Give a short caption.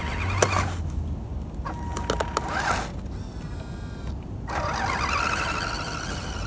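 Electric motor and gears of an Axial SCX10 radio-controlled Jeep whining in three bursts of throttle as it drives and plows through snow.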